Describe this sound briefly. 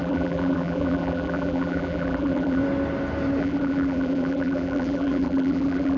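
Steady airport machinery drone from aircraft or ground equipment: a constant low hum with a fainter high whine above it, holding the same pitch throughout.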